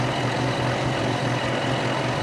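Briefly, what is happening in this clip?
Metal lathe turning a small spigot held in a three-jaw chuck. After a quieter steady hum with a couple of clicks.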